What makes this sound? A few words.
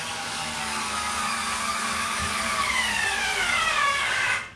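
electric screwdriver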